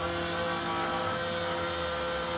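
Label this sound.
CNC router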